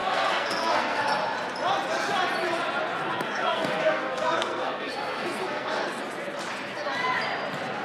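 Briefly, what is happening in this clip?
Dodgeballs smacking against the floor, walls and players at irregular intervals.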